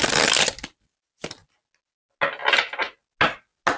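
A deck of oracle cards being shuffled and handled: a short rustling burst at the start, another about two and a half seconds in, and a few light taps of cards.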